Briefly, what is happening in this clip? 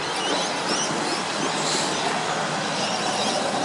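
Waves washing on a shore.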